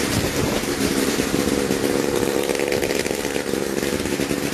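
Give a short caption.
Engine of a small homebuilt single-seat helicopter running steadily.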